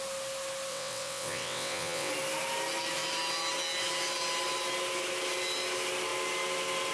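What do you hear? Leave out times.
Two workshop motors running without load.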